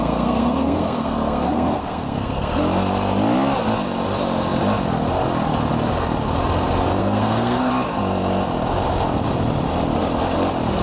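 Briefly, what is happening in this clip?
Dirt bike engine running under load, its revs climbing and dropping again and again as the rider opens and closes the throttle.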